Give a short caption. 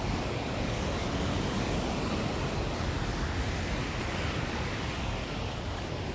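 Ocean surf washing onto the beach: a steady rush of noise, with wind on the microphone.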